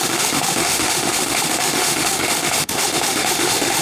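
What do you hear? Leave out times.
Singer Magic Tailor mini sewing machine running at its one fixed speed, its needle mechanism clattering in a fast, even rhythm as it stitches through fabric.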